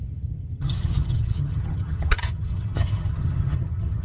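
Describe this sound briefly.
Light clicks and rattles of pliers working plastic fuel-line quick-connect fittings on a fuel pump module.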